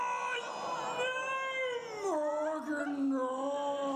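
A man's long, drawn-out wail of comic anguish, held on one voice and sliding down in pitch a little past halfway, ending as a drawn-out "no".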